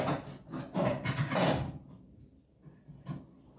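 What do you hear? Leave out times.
A tool scraping and knocking about inside the plastic spin-dryer tub of a twin-tub washing machine, working at a sock jammed beneath the spin basket.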